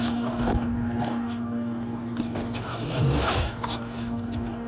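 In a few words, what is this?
washing machine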